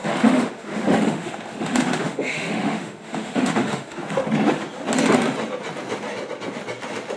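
Hand-held cooper's tool scraping and cutting wood inside a staved wooden bucket, in repeated uneven strokes about once a second.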